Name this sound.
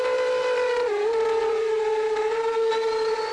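drone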